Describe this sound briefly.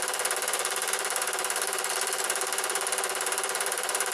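Cine film projector running, a steady mechanical whir with several constant tones and no change in speed.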